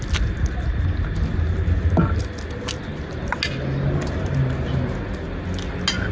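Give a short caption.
Metal ladle clinking against the pot and a bowl as soup is ladled out: a handful of sharp clinks.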